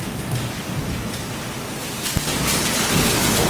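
Steady background hiss and room noise, with a single sharp click about two seconds in and a short low thump just before the end.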